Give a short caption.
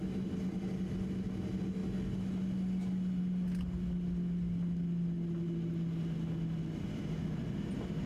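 Cabin noise of a Boeing 737-800 taxiing: the steady hum of its CFM56 jet engines at idle over a low rumble from rolling along the taxiway.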